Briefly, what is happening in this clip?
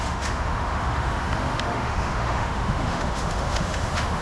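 Raw chicken breasts sizzling on a hot charcoal grill grate, a steady sizzle with scattered small crackles over a low rumble.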